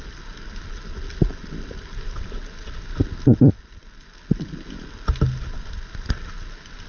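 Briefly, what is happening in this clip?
Underwater ambience on a rocky reef.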